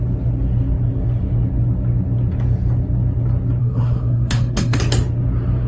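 Leslie Locke Play It Again Sam ceiling fan running with a steady motor hum. Late on, a quick run of about five sharp clicks.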